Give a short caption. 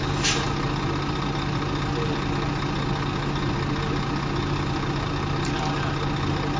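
Heavy diesel engine idling steadily.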